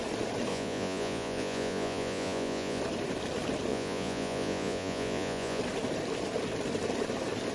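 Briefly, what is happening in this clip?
Stream water rushing and splashing over boulders in a small cascade, a steady close-up rush.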